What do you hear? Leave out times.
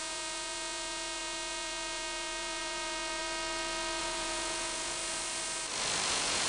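Shortwave signal on 28.6 MHz demodulated in upper sideband by a software-defined radio.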